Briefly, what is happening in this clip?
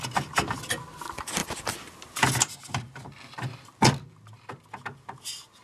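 Plastic clicks, rattles and knocks as the disc carousel of a Sony CDP-CX350 300-disc CD changer is worked loose and lifted out by hand.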